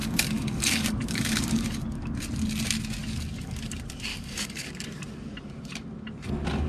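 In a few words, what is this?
gift wrapping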